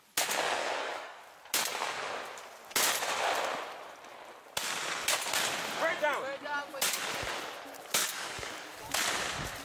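Shotguns firing repeatedly at birds flying overhead: about ten sharp shots at irregular intervals of roughly a second, some louder and some fainter, each trailing off in a short echo.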